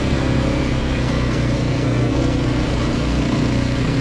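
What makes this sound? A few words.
ATV engine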